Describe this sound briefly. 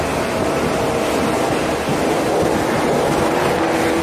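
Shinano Railway Series 115 electric train heard from inside its motor car while accelerating away from a station: the DC traction motors and gears whine, rising steadily in pitch and growing louder over the running noise of wheels on rail.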